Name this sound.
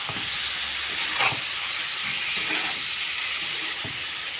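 frying fish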